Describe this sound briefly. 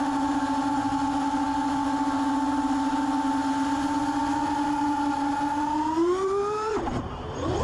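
Emax 1606 3300kv brushless motors spinning HQ 3-inch three-blade props on a 4S FPV quadcopter, recorded by the camera on the frame: a steady, high motor-and-prop whine during a fast cruise.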